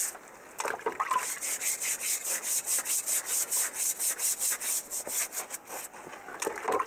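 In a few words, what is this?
scraping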